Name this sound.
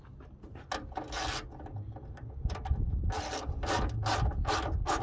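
ratchet wrench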